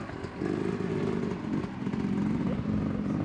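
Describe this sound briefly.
Motocross bike engines running at high revs, their pitch wavering up and down as the throttle opens and closes over the rough track.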